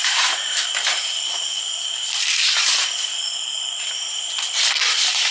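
Sheets of paper rustling as they are picked up and handled, in three short bursts, over the steady high chirring of crickets.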